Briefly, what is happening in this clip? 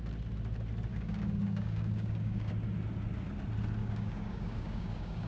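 Car engine and road noise heard from inside the cabin while driving in the rain, with raindrops hitting the car's glass and body.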